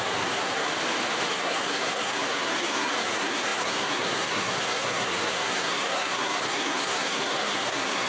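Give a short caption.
Mountain waterfall cascading into a plunge pool: a steady rush of falling water that does not change.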